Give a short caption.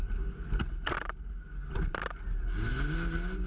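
A rough-truck competition vehicle's engine, heard from inside the stripped cab, revving up and dropping back again and again as it is driven over dirt mounds. Sharp knocks and rattles come from the body and cage, and a steady high whine runs underneath.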